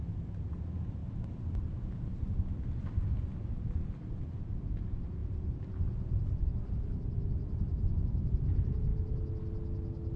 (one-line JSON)
{"title": "Rybí trh, Město, Opava, Czechia - Lešení na kostele ve větru", "date": "2020-08-04 23:32:00", "description": "Aiolská harfa vytvořená z kovového lešení na kostele Nanebevzetí Panny Marie, nahráno v noci a ve větru", "latitude": "49.94", "longitude": "17.90", "altitude": "270", "timezone": "Europe/Prague"}